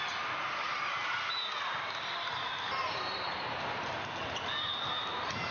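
Steady din of a large hall with several volleyball matches in play: many overlapping voices and calls, balls being hit and bouncing, and sneakers squeaking on the courts.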